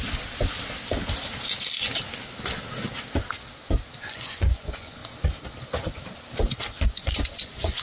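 Small clicks and crackles of a boiled egg's shell being cracked and peeled by hand, with a few soft thumps, the loudest about four and a half seconds in. A faint, high chirp repeats evenly through the middle.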